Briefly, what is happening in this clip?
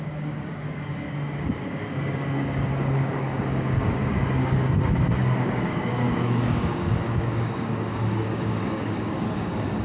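Passenger multiple-unit train pulling in along the far platform track.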